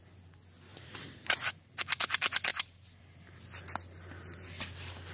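Mud- and sand-packed Beretta 92FS pistol being worked by hand. A gritty metal scrape comes about a second in, then a quick run of about nine sharp clicks, then faint handling sounds. The slide is sticking short of going fully into battery.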